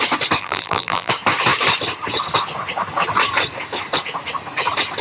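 Indian Railways sleeper coaches rolling past close by at slow speed. Their wheels clatter rapidly over the track, with short high squeaks mixed in.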